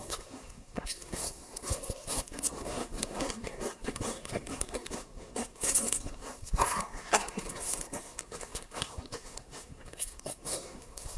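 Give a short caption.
Close-miked chewing and crunching of large, crumbly sesame-topped cookies: many irregular small crunches through the whole stretch. Now and then there are sips through a drinking straw from a drink carton.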